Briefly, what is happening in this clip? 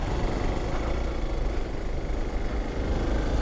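Hero XPulse 200 4V motorcycle's single-cylinder engine running steadily while riding up a hill road.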